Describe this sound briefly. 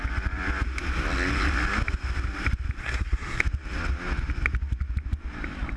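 Motocross bike engine heard onboard, revving hard and rising and falling in pitch over and over as the rider accelerates and backs off through the corners, with heavy wind rumble on the camera microphone.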